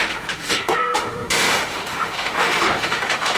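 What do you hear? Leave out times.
Steel coal shovel scraping along the steel deck plate and digging into loose coal.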